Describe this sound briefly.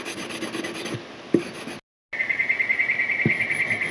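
Rubber-bonded abrasive rust eraser (Sabitoru) scrubbing surface rust off a Puma knife's steel blade in fast back-and-forth strokes: a dry rasping rub with a few light taps.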